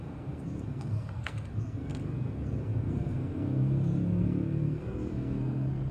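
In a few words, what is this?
electrical connector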